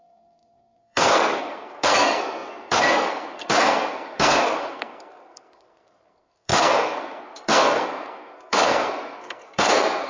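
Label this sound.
pistol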